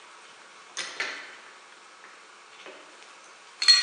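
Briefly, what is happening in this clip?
Metal clinks and knocks of hand tools and engine parts being handled at a tractor engine block.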